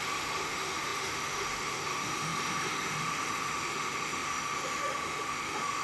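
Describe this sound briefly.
KitchenAid food processor running steadily on high, its blade grinding pumpkin seeds down to a powder. A steady whine over a dense hiss.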